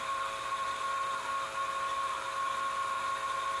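Steady whine from running lab equipment: a constant high tone with a few fainter steady tones under it and a hiss on top, unchanging throughout.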